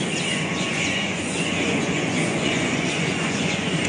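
Town street background noise: a steady hum of passing traffic, with faint short bird chirps above it.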